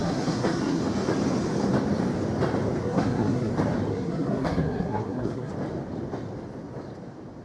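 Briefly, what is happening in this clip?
Train of goods wagons rolling past over jointed track and pointwork, with a steady rumble and repeated wheel clicks.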